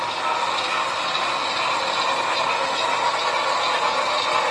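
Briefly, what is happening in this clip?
HO-scale model freight train's wheels rolling on the track and its locomotive's gearing: a steady mechanical clatter that stays even throughout.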